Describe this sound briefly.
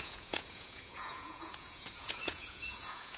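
Tropical forest insect chorus at night: a steady high-pitched trilling of crickets, with scattered faint short chirps and a few faint clicks.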